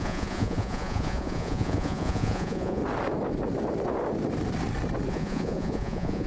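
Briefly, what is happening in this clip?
Go-kart lapping a track, heard from a helmet-mounted camera: a steady rumble of wind on the microphone mixed with the kart running, with faint tones rising and falling as it speeds up and slows for corners.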